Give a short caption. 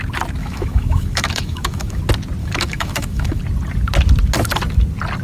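Longline being hauled in by hand over the side of a small outrigger boat: irregular light clicks, knocks and rustles of line and gear against the wooden hull, over a steady low rumble.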